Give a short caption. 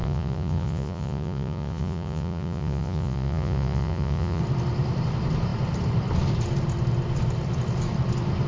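1998 MAN NG 313 articulated bus on the move, its six-cylinder diesel engine running with a steady low drone.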